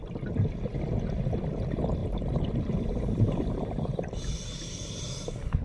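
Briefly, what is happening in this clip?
Scuba diver breathing through a regulator underwater.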